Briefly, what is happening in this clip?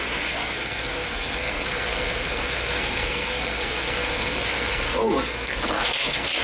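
Shower spray running steadily, a continuous hiss of falling water.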